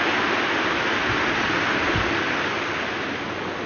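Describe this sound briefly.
Small waves of a calm sea breaking and washing up a sandy beach.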